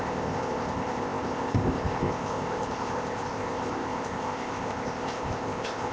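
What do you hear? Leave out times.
A pot on an electric stovetop bubbling and hissing steadily as it steams, over a low steady hum.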